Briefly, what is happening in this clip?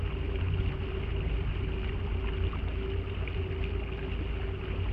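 A boat's motor running steadily while cruising, a constant low rumble with a steady hum, mixed with wind and water noise.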